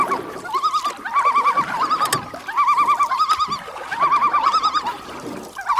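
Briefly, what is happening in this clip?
An animal call.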